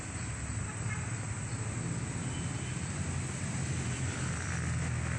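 Steady outdoor background noise with a low rumble that grows a little louder toward the end.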